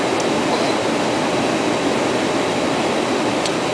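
Steady rush of airflow and engine noise inside the cockpit of a Dassault Falcon 2000LX business jet on approach, a low, even rumble with a couple of faint ticks.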